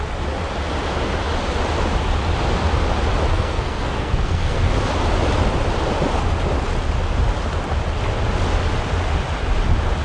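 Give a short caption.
Wind buffeting the microphone.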